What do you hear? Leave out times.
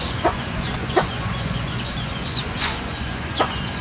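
Chickens clucking, with many short high chirps scattered throughout over a steady low background.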